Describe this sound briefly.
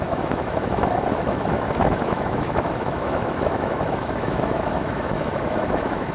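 Riding a bicycle along a paved path: a steady rush of wind and rolling tyre noise, broken by a few sharp clicks.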